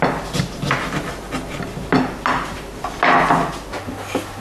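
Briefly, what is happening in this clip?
Knife cutting a lemon in half on a wooden board and plate.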